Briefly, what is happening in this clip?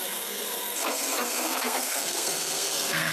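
Wooden wheel blank spinning on a homemade drill-driven lathe while a hand chisel cuts into it, heard in short clips that change abruptly.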